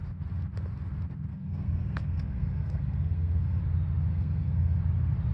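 Low rumble on the microphone that grows slightly louder, with a few faint clicks and taps as fishing gear is handled.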